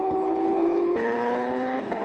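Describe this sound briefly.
Racing motorcycle engines at high revs on a circuit. The pitch climbs through the gears and drops on braking, with two short rev blips on downshifts.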